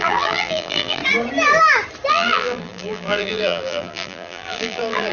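Children's voices talking and calling out while playing, with a loud high voice sliding up and down in pitch about one and a half seconds in.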